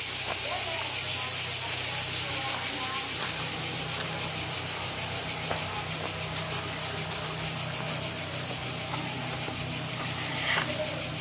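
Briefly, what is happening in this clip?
Steady, high-pitched chorus of insects singing with a fine rapid pulse, over a low steady hum, with a few faint clicks.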